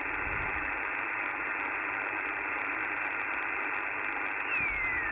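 Icom IC-R70 shortwave receiver's speaker hissing with 40-metre band noise, held to a narrow voice-width band, as the tuning dial is turned. About four and a half seconds in, several whistling tones from signals on the band slide steadily down in pitch as the dial sweeps across them.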